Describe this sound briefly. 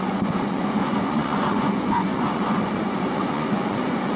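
Steady low hum of a ferry's enclosed vehicle deck, with scattered sharp clacks and metallic knocks.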